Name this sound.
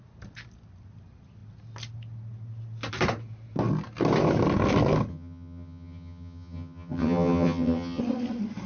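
trowel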